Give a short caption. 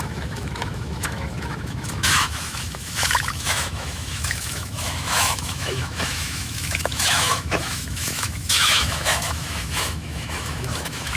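A spade cutting and scraping into wet sand.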